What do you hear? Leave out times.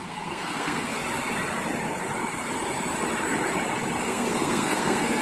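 Freight train passing close by.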